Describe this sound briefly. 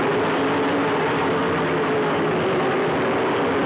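A pack of late model race cars running laps on the oval, their engines making a steady, dense drone whose pitch wavers as the cars go round.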